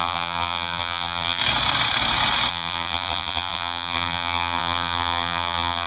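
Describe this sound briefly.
Racing karts' small engines running together in a pack around a dirt oval, a steady continuous buzz of several engines with no single kart standing out.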